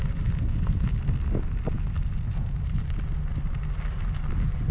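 Wind buffeting the microphone: a loud, steady low rumble with a few light knocks and rattles scattered through it.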